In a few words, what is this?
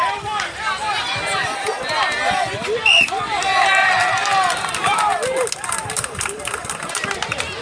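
crowd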